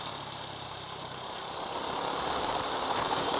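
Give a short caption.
Honda scooter's small single-cylinder engine running under way.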